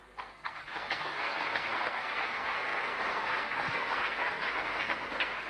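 Audience applauding: a few scattered claps swell within about a second into steady applause, which thins near the end.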